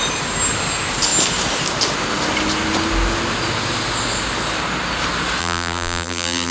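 Eizan Electric Railway single-car electric train running toward the listener along the track: a steady running noise with a few light clicks.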